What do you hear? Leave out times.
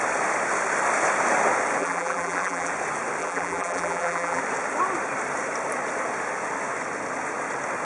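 Small waves washing against a rocky shore, with wind on the microphone.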